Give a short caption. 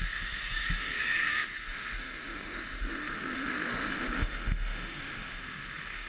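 Motocross bike engine running hard, its revs repeatedly rising and falling as the rider accelerates and shifts along the track.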